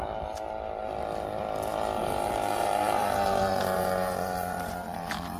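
Radio-controlled aerobatic plane's engine making a low pass: a steady drone that grows louder to a peak about three and a half seconds in, then drops slightly in pitch and fades as the plane moves away.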